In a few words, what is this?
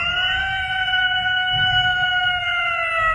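cat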